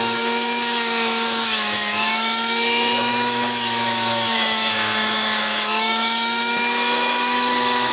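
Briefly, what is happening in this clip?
Electric hand planer running as it shaves down a bowed toon-wood plank. Its steady motor whine sags briefly in pitch each time the cutter bites.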